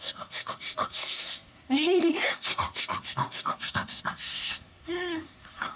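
A woman and her baby playing close together: short breathy huffs and small clicks, with a brief voiced sound about one and a half seconds in and a short one near the end.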